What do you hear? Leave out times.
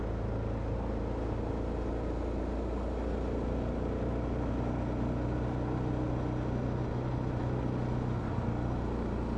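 A vehicle's engine running at fairly steady revs while driving, with road noise underneath.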